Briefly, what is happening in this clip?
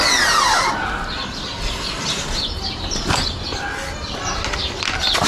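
Ingco 1400W electric pressure washer running in bursts as the trigger is pulled: a steady motor hum under the hiss of the water jet spraying a steel wheel and a plastic hubcap.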